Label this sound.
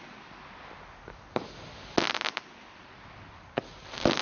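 fireworks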